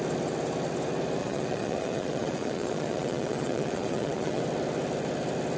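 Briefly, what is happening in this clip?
Bernina B 790 PLUS computerized sewing machine stitching steadily at a fast, even rate.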